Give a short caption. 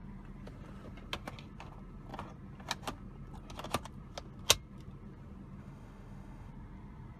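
Cabin sound of a BMW 523i (E39) with its 2.5-litre straight-six idling: a steady low hum. Over it come a run of sharp plastic clicks from the car-phone handset and console switches being handled.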